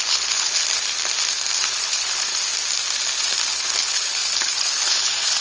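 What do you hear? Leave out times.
Elk steak sizzling as it sears in a hot frying pan.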